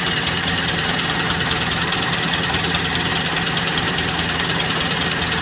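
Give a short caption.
New Holland 5640 tractor's diesel engine running steadily at low revs as the tractor creeps up the loading ramps onto a flatbed lorry.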